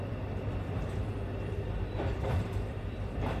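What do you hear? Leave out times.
Diesel railcar running along the track: a steady engine drone under wheel and rail noise, with a few sharp clicks from the track.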